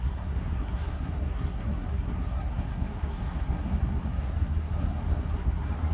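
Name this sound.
diesel locomotive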